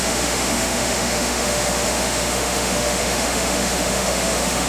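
Steady hiss and low hum of running aquarium equipment, with air bubbling from an air stone in the tank.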